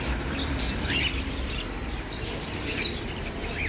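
Caged budgerigars chirping: short, scattered chirps with quick rises and falls in pitch.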